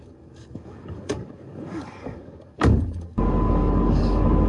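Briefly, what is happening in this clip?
A few light clicks.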